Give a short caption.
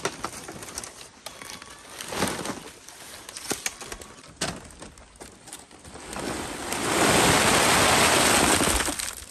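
Sun-dried tuber slices sliding off a woven bamboo mat and pouring into a bamboo basket.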